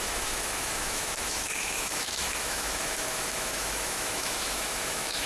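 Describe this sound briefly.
Takoyaki batter sizzling in the hot Teflon-coated pan of a gas takoyaki machine, a steady frying hiss. Now and then there is a light tap as the bamboo skewers turn the balls in their holes.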